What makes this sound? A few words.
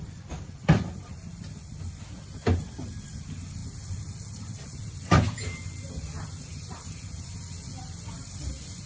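spatula and wok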